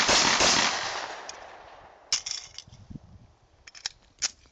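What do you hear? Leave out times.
Grand Power K100 pistol firing L7A1 Hinterberger ammunition in rapid strings of shots.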